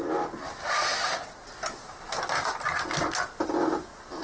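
Irregular clicks and rattling of equipment and cables being handled, with a cluster of sharp clicks about two and a half to three and a half seconds in.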